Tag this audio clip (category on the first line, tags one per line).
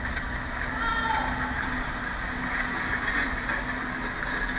Soundscapes > Nature
nature
data-to-sound
soundscape
field-recording